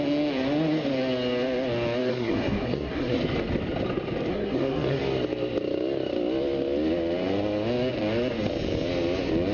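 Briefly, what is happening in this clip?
1977 SWM 250RS's two-stroke single-cylinder engine under race load, heard from on the bike.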